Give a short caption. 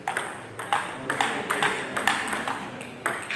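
Table tennis rally.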